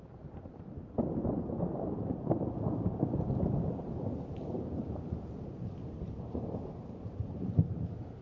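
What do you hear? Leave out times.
Rushing, rumbling noise of a fishing boat's churning wake and engine at the open stern hatch while longline pays out.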